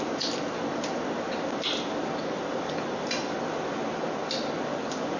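Cooked lobster shell cracking and snapping as it is pulled apart by hand: sharp cracks scattered irregularly, the loudest about one and a half seconds in, over a steady background noise.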